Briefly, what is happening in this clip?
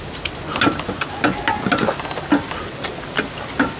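Irregular clicks and clinks of eating utensils against plates while people eat.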